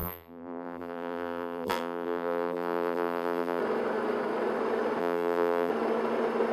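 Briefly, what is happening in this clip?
A few sharp clicks and knocks.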